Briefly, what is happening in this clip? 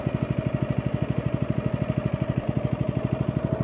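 Small engine of a narrow wooden motorboat running steadily under way, a fast, even chugging that holds the same speed throughout.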